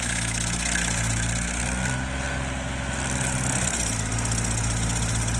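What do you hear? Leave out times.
Vermeer SC552 stump grinder running hard while its cutter wheel grinds a tree stump into chips.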